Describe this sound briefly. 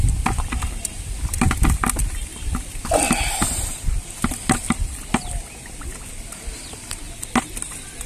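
Woven bamboo fish trap being handled, knocked and shaken over a plastic bucket to tip fish out.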